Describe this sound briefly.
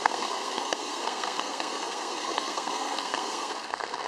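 Muddy stormwater runoff rushing through a flooded ditch and out of a stone culvert in torrential rain: a steady rush of water with rain falling.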